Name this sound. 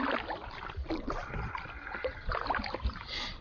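water lapping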